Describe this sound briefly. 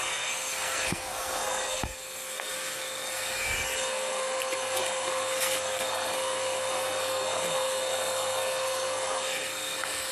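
Stick vacuum cleaner: a few clicks.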